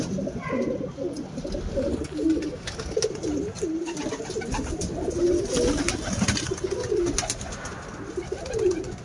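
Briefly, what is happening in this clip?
Domestic pigeons cooing, many low overlapping coos throughout, with a few brief clicks in between.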